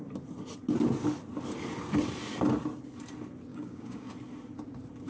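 Steel transfer-case drive chains (rocker-pin chains for a BMW X5 NV125) being handled on a table: a knock about a second in, a short rattle of metal links, then two sharper knocks, the loudest just before three seconds.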